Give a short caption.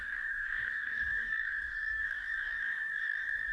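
American toads trilling.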